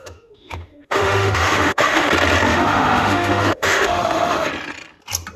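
Electric citrus juicer running while an orange half is pressed onto its spinning reamer: a loud motor hum with a grinding, juicy noise for about four seconds, broken twice by brief cuts. A clunk near the end.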